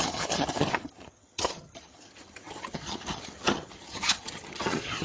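Hands handling a cardboard box and opening its flaps: a run of knocks, taps and cardboard scrapes, with sharp knocks about one and a half seconds in and around four seconds in.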